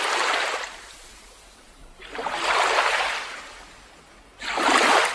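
Ocean waves washing in three surges, each swelling and fading away, the last one shorter and starting more sharply near the end.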